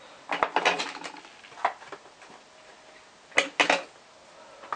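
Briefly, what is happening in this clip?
Plastic Plarail toy shinkansen cars handled and pushed by hand on a wooden tabletop: irregular clicks, knocks and rattles of hard plastic body and wheels.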